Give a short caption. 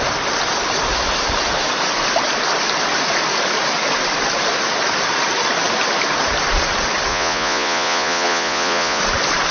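Shallow rocky stream running over pebbles: a steady, even rush of water.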